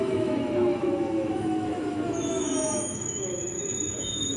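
Jubilee line 1996-stock Underground train braking into the platform: its traction motors whine, falling steadily in pitch as it slows. About halfway in, a high-pitched squealing of the wheels and brakes joins as it comes to a stop.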